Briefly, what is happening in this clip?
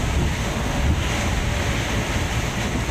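Heavy rain beating on a moving Scania coach as it drives along a flooded road, as a steady hiss over a constant low rumble from the bus and its tyres on the wet road.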